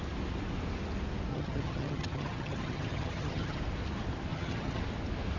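Steady rush of fast, churning water below a dam spillway, with wind buffeting the microphone as a low rumble.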